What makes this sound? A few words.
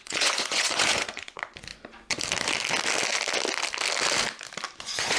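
plastic packaging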